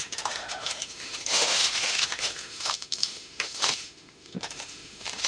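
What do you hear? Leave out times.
Small plastic bags of diamond painting drills being handled and shuffled, the thin plastic crinkling in irregular bursts.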